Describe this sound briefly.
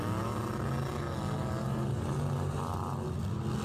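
Several demolition-derby pickup truck engines revving hard and dropping back, again and again, in overlapping rising and falling sweeps. They are loud throughout.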